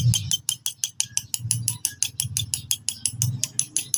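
Ratchet wrench clicking rapidly and evenly, about eight clicks a second, until it stops shortly before the end.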